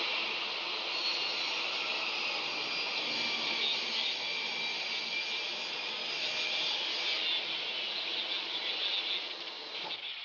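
Steady crowd noise from a football match broadcast, a continuous roar with no commentary. It cuts out briefly at the very start and gets duller and a little quieter near the end.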